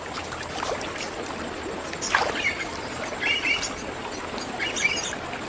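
Birds chirping a few times, briefly, over a steady hiss of flowing water.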